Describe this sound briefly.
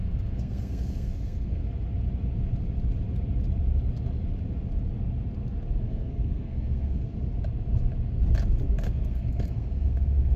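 Car interior while driving slowly on a snow-covered road.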